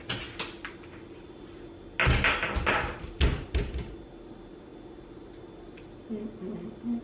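Kitchen cupboard doors and groceries being handled while putting food away: a few light clicks, then a cluster of thumps and knocks between about one and a half and three and a half seconds in, over a faint steady hum.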